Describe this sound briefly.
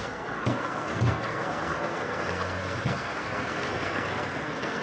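HO-scale model train running on the track, a steady whir from its wheels and motor, with a few sharp knocks.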